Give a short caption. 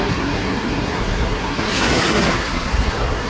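Small shore-break waves breaking and washing up the sand.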